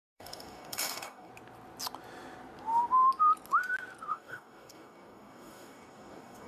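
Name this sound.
whistling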